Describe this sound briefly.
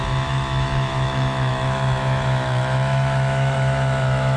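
Handheld two-stroke string trimmer engine running steadily at high revs.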